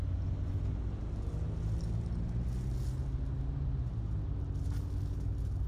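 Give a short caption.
Semi-truck diesel engine idling with a steady low rumble, its pitch wavering a little in the first part.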